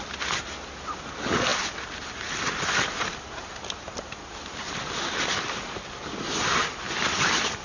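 A backpack and the gear in it being rummaged through by hand: fabric and nylon rustling in a few short bursts, the loudest near the end.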